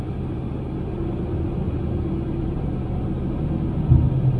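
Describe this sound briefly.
Honda Civic on the move: steady low road and engine rumble.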